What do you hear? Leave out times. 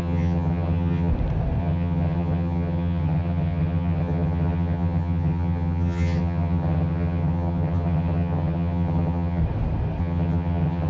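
Steady low rumble of a car heard from inside its cabin.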